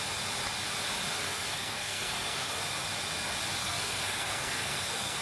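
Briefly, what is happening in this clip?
Numatic Henry HWD370 wet and dry vacuum cleaner switched on.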